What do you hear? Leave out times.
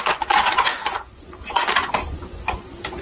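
Plastic toy fire engine and small diecast cars being handled in a cardboard box: irregular clicks, knocks and clatter of plastic and metal, with rustling of the box and its packing.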